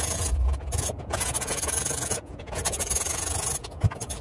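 Torx T10 screwdriver turned by hand, backing small screws out of the plastic back housing of a car instrument cluster: a rasping, grinding noise in two stretches with a short break in between.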